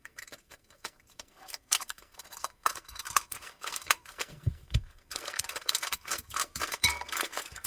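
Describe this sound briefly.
Plastic piping bag being handled and snipped open with scissors, with scattered clicks and rustles.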